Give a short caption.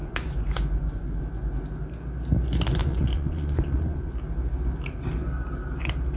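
A calico cat and her kitten chewing dry kibble: irregular crisp crunches and clicks, over a steady low hum.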